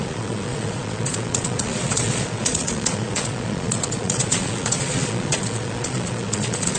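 Typing on a computer keyboard: a run of irregular key clicks starting about a second in, over a faint steady hum.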